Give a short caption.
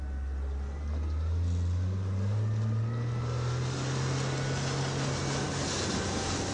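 Outboard motor on a fishing skiff speeding up from low revs.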